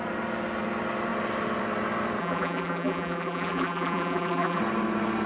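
Engines of two weight-shift microlight trikes droning overhead at a steady pitch, growing slightly louder.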